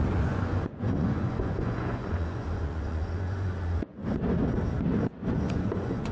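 Aerial fireworks going off: sharp bangs about 0.7, 3.7 and 5 seconds in, then a run of lighter cracks near the end, over constant background noise.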